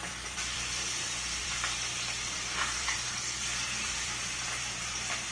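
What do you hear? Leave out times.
Food sizzling steadily in hot oil in a frying pan, with a few faint clicks.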